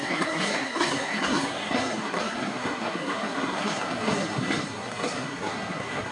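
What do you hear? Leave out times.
Train running through on the rails.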